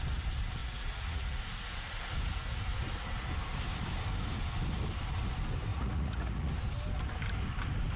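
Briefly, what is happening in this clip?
Steady wind rush and buffeting on a GoPro's microphone while riding a road bike at race speed, a loud low rumble with a hiss of air and road over it.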